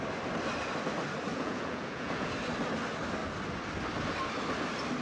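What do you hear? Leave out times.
Passenger train rolling past close by, a steady, even rumble of cars on the rails.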